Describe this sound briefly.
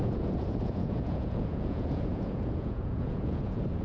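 Steady road noise of a car driving at speed, tyre rumble with wind rushing over the microphone.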